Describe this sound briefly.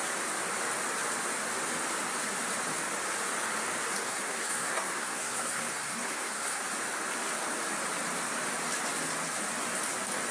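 Heavy rain falling steadily, with a few sharper drop hits here and there.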